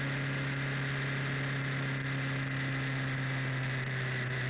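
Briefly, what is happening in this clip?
Suzuki Hayabusa's inline-four engine running steadily at cruising speed in the rain.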